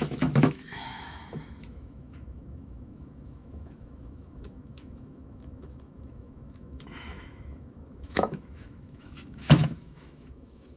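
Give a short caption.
Scattered clicks and knocks of hands handling tools and the metal electrical box and outlet parts, with a handful of sharper knocks, over a steady low hum.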